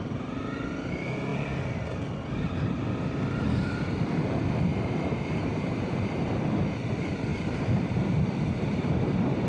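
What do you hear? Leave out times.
Motorcycle engine running while riding along a trail, a steady rumble whose pitch rises and falls a few times with the throttle.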